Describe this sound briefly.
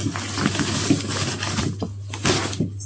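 Irish terrier puppy chewing and gnawing on a leather boot and its laces: scattered small clicks, chewing sounds and fabric rustles.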